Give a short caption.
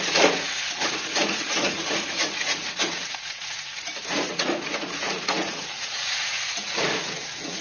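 Noodles frying in a metal kadai on a gas stove, with a steady high sizzle. A metal spatula stirs and tosses them, clicking and scraping against the pan over and over.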